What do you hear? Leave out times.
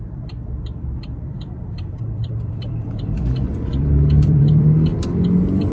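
Car engine running inside the cabin.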